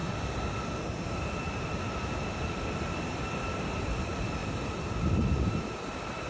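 Steady roar of floodwater pouring through the breached Kakhovka hydroelectric dam, with a faint steady high whine over it. A louder low rumble swells about five seconds in.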